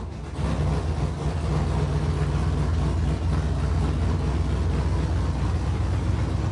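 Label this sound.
truck engine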